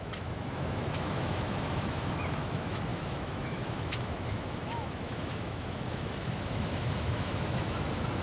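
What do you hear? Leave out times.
Sea surf.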